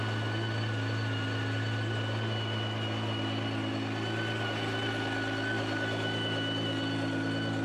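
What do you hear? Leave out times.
Switzer-tuned Nissan GT-R's twin-turbo V6 idling steadily, a loud, even exhaust note at constant pitch.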